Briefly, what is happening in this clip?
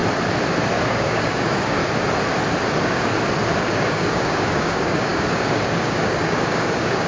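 Waterfall close up: a steady, unbroken rush of falling water.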